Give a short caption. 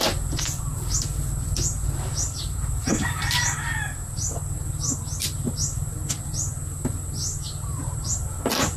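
Mahjong tiles clacking sharply now and then as they are drawn and discarded onto the table, over the steady hum of an electric fan. Small birds chirp quickly and continually in the background.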